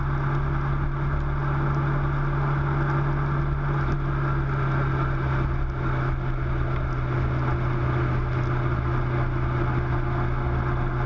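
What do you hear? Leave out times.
Car driving along a wet road: steady engine and tyre noise, dominated by a constant low hum, with little change in speed.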